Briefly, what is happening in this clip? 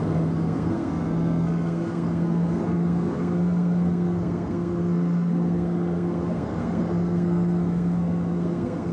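Cabin drone of a LET L-410 Turbolet's twin turboprop engines and propellers on approach, a steady low hum.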